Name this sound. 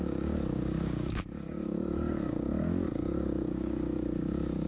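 motorcycle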